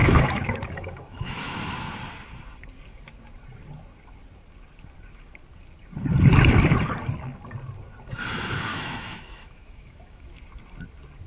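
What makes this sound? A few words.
scuba regulator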